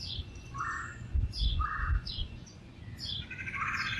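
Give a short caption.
Wild birds calling.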